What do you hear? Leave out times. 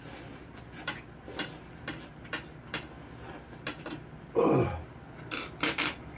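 Chopsticks and spoons clicking against bowls while noodles and soup are eaten, with scattered small taps.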